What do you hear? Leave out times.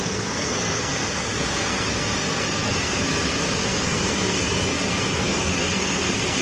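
Boeing 737-800 airliner's jet turbines running on the ramp, a loud, steady high whine over a broad rumble.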